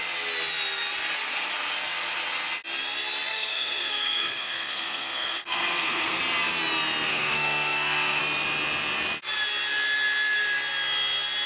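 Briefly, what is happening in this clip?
Corded circular saw cutting a light-coloured sheet panel, run backwards along a scribe line, with a blade that is really dull. The motor's pitch wavers as the blade loads and eases.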